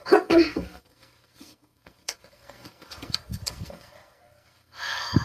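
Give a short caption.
Someone shifting about in a cramped closet: scattered rustling and bumping as things are moved and stacked, with a few short breathy vocal sounds.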